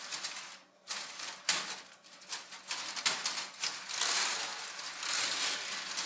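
LEGO 10261 Roller Coaster trains running along the plastic track: a few separate clicks in the first two seconds, then a steady clattering rattle of plastic wheels on plastic rails from about three seconds in.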